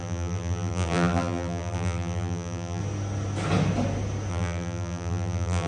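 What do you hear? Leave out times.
FKY-500 dough cutting and rounding machine running with a steady motor hum.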